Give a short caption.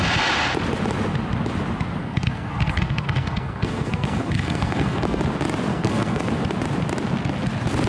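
Fireworks display: a continuous barrage of aerial shells launching and bursting, with dense overlapping bangs and crackling.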